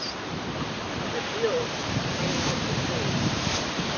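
Steady wind buffeting the microphone over lake waves washing on a rocky shore, the low rumble swelling about halfway through, with faint voices in the background.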